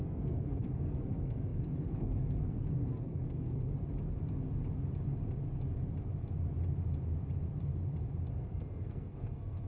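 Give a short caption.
Car driving, with a steady low rumble of engine and road noise.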